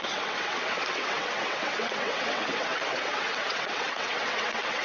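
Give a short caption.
Steady rain falling on forest leaves, with scattered louder drops landing close by.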